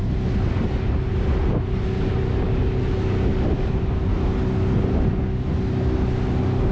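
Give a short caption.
A 250-horsepower outboard motor running steadily at speed on a panga, with water rushing past the hull and wind buffeting the microphone.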